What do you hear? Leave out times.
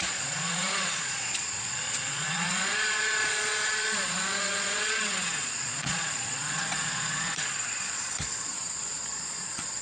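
Small motor revving up and down over and over.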